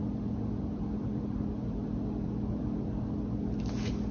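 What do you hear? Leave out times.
A steady low hum in a small room.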